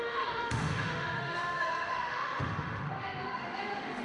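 A volleyball bouncing on a gym floor, thudding twice about two seconds apart with a sharp smack just before the first, echoing in a large sports hall over the voices of children.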